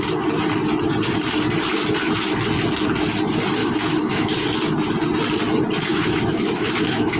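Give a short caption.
Steady low mechanical hum, with irregular crinkling of plastic snack-sachet strips as they are handled and hung on the wall.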